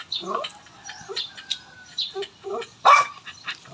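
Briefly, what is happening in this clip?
Dogs barking and yipping in play, about ten sharp barks spaced irregularly, with lower, drawn-out vocal sounds between them.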